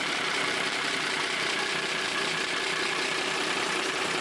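Freshly reassembled truck diesel engine running steadily at idle.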